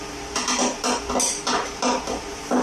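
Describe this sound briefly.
Screwdriver working the screws on a video processor's metal casing.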